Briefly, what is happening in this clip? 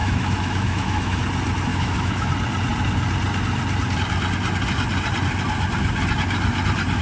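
Combine harvester's engine running steadily while threshed paddy grain pours from its unloading spout onto a tarpaulin, a constant low hum with the hiss of falling grain.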